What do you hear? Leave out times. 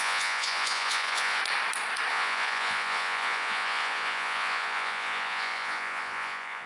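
Audience applauding.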